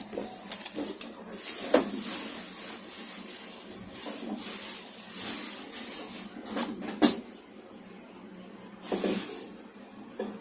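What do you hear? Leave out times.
Handling noise of a large glass perfume bottle turned over in gloved hands: scattered rubs, clicks and light knocks.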